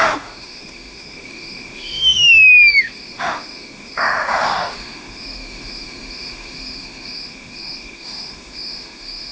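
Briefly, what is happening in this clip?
Night insect chorus: crickets trilling steadily in a high pulsing tone.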